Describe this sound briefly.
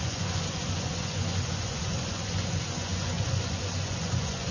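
Beef slices frying in butter and a soy and oyster sauce marinade in a nonstick pan: a steady sizzling hiss over a steady low hum.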